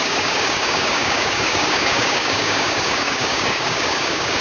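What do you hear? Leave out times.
Heavy rain pouring down in a steady, loud hiss on the wet ground and on parked cars.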